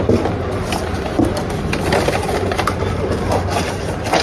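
Plastic fast-food drink cups and a paper takeout bag being handled: a few light knocks and handling noises over a low steady hum.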